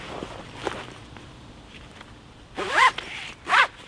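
A zip pulled quickly twice, about three seconds in and again near the end, each pull rising and falling in pitch, after faint rustling of gear being handled.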